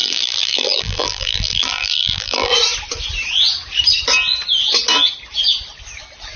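Metal spatula scraping and knocking in a steel wok and against a steel plate as fried raw jackfruit pieces are lifted out, with scattered clinks, a few of them ringing briefly. The knocks thin out near the end.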